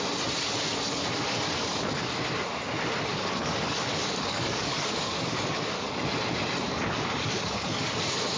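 An Indian Railways express train, the Gomti Nagar Express, passing at speed on the next track: a loud, steady rush of its coaches' wheels on the rails, with clickety-clack over the rail joints.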